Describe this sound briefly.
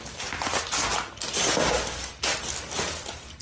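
Plastic shopping bag rustling and crinkling on and off as rubbish is picked up off the floor and put into it.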